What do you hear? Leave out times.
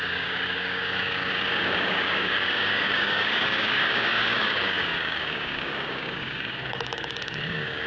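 Paramotor's two-stroke engine running in flight.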